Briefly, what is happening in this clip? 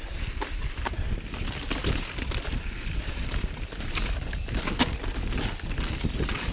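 A mountain bike rolling fast down a rocky dirt trail, with heavy wind rumble on the handlebar camera's microphone and frequent sharp clicks and rattles as the tyres and frame take rocks and bumps.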